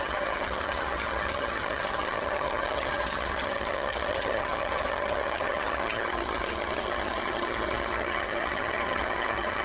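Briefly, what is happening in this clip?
FP1-type milling machine spindle running steadily with an edge finder in it.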